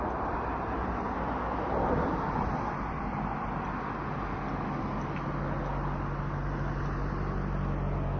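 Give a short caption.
Steady road-traffic noise.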